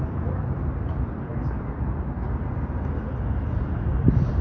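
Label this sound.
traffic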